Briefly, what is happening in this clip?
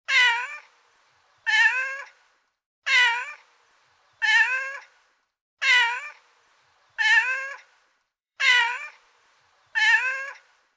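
A domestic cat meowing over and over.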